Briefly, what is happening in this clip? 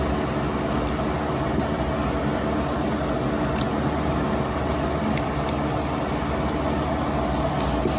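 A steady machine hum runs throughout.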